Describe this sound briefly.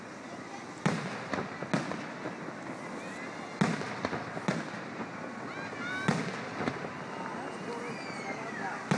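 Aerial fireworks shells bursting in a steady series of sharp bangs.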